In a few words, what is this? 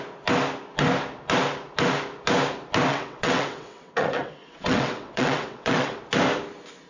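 knife stabbing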